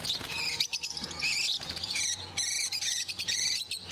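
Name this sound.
lovebird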